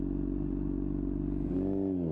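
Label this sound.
motorcycle engine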